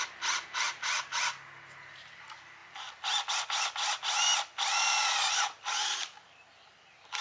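Cordless drill boring a hole into a very dense teak board, run in short trigger bursts about three a second. After a pause it gives a longer run of about a second with the motor's pitch dipping and rising under load, then pauses again and goes back to short bursts near the end.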